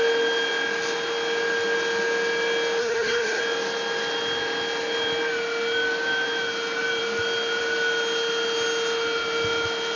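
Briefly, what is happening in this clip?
PrettyCare W100 cordless stick vacuum running in normal mode on carpet.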